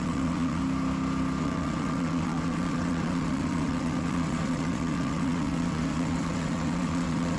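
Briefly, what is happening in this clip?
An engine running steadily at one constant speed, a continuous low drone from the machinery driving a concrete pour into canal formwork.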